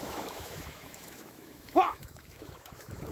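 Shallow surf washing over sand at the water's edge, with wind on the microphone. A short voice exclamation cuts in about one and a half seconds in.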